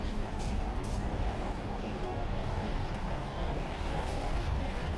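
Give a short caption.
Motorboat engines running loudly and steadily, with a dense rushing noise over them.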